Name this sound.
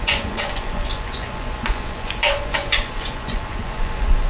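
torque wrench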